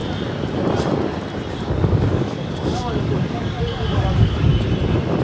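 Outdoor football-pitch ambience: a steady low rumble with faint, distant voices of players calling on the field.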